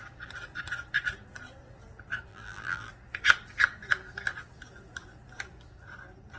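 A spoon scraping thick sourdough starter out of a metal measuring cup: a run of short scrapes and sharp clicks of spoon against cup, the loudest a little under three and a half seconds in.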